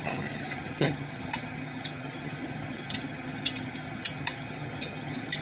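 Steel hand tools being handled: a dropped socket picked up and crowfoot wrenches clicking against each other and their holder. There is one sharp knock about a second in, a lighter one just after, and a few small clicks near the end.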